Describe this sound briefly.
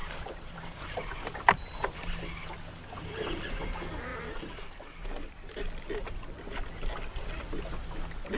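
Steady wind and water noise around a bass boat while a bass is reeled in and landed.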